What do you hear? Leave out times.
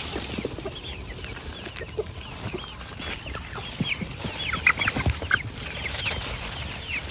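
A flock of Rhode Island Red chickens clucking.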